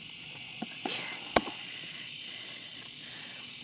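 A steady, high-pitched chorus of insects, with one sharp knock about one and a half seconds in as the plastic water bowls are picked up.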